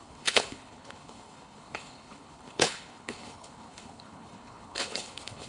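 Dry sticks cracking and snapping: a double crack just under half a second in, the loudest single crack about two and a half seconds in, and a quick run of smaller snaps near the end.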